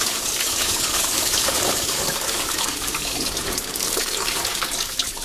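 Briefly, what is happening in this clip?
Engine coolant pouring in a steady stream out of a 1973 Range Rover V8's cooling system into a tub as the system is drained.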